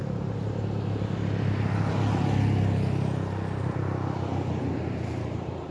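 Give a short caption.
Road traffic: motor vehicles passing close by over a steady low engine hum.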